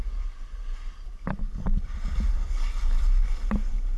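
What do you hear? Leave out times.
Skis running and scraping over packed snow, with wind rumbling on the action camera's microphone and many sharp knocks and chatter.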